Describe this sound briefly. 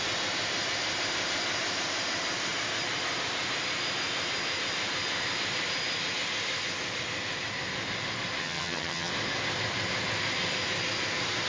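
Main diesel engine of a river pusher tug, rated at 1,700 hp, running steadily under way.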